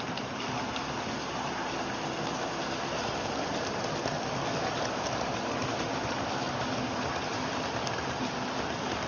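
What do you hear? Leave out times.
HO-scale model freight train running along the track.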